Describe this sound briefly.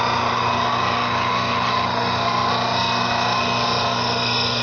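A bench grinder with CBN wheels starts up and runs with a steady hum.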